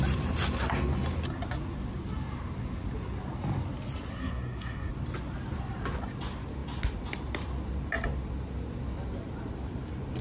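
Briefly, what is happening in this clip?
Chef's knife shredding a head of white cabbage on a wooden cutting board.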